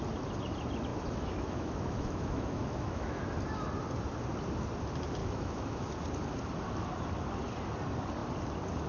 Ilciukai, Lithuania, at river
rivershore soundscape. windy day.
Utenos rajono savivaldybė, Utenos apskritis, Lietuva, 5 April 2020